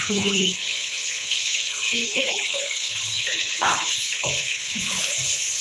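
Chopped onions sizzling steadily in hot oil in a nonstick kadai, frying on low heat toward a light golden colour. A wooden spatula stirs them, and a couple of short knocks of the spatula against the pan come about four seconds in.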